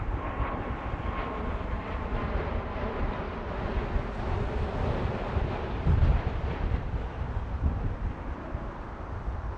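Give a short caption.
Boeing 777-200ER's Rolls-Royce Trent 800 turbofans on final approach.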